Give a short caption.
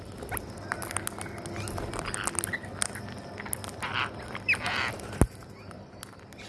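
Rose-ringed parakeets feeding on rice grains on a concrete ledge: a steady scatter of small sharp clicks from beaks pecking, with occasional short calls.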